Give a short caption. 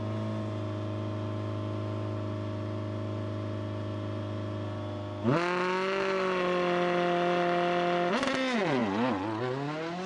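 Citroën DS3 WRC's turbocharged 1.6-litre four-cylinder rally engine.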